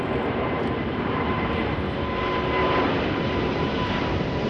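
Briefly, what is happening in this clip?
Airbus A350-900's two Rolls-Royce Trent XWB turbofans at climb thrust just after takeoff: a loud, steady jet roar with a whining tone that slowly falls in pitch as the airliner passes and moves away.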